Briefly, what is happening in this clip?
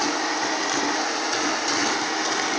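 Vacuum cleaner running steadily with a crevice nozzle on its hose, a constant motor hum under a rush of air. Frequent sharp ticks and rattles run through it as torn paper scraps are sucked up and the nozzle knocks against the rug and floor.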